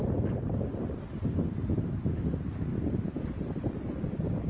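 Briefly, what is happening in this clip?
Wind buffeting the microphone in a loud, fluctuating rumble, with ocean surf washing behind it.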